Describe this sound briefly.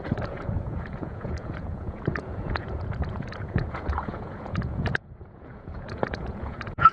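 Wind buffeting a hiker's camera microphone.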